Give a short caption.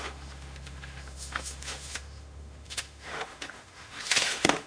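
Steel-wool scrubber rasping over a snake's scaly skin in a basin of soapy water, with quick repeated scrubbing strokes and splashing.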